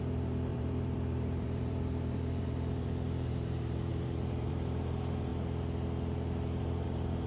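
A Mooney M20F's 200 hp four-cylinder fuel-injected Lycoming IO-360 engine and propeller running steadily in flight, heard from inside the cabin as an even, unchanging drone.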